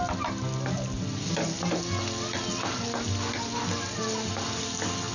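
Diced onions and garlic sizzling in melted margarine in a steel wok, with a wooden spatula tapping and scraping against the pan as they are stirred. The sizzle grows louder about one and a half seconds in.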